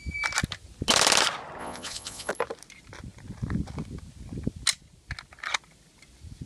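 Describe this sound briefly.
A shot-timer beep.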